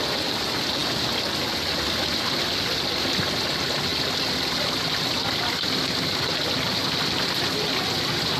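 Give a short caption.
Small garden waterfall pouring in thin streams into a koi pond, a steady splashing of water.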